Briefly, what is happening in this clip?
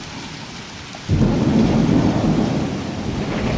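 Rumbling storm noise of wind and rain, heaviest in the low end.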